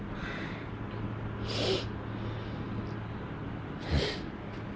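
Two short, breathy sniffs from a woman close to the microphone, about two seconds apart, over a faint steady hum.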